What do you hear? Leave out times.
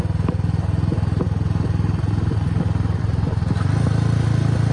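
Royal Enfield Classic 350's single-cylinder engine running through an aftermarket exhaust while riding.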